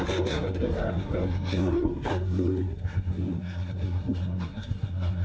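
A person's wordless voice making short sliding cries that rise and fall in pitch, over a steady low drone.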